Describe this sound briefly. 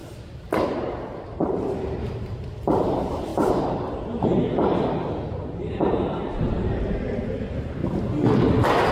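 Cricket balls being struck and thudding into the nets and turf of an indoor practice hall.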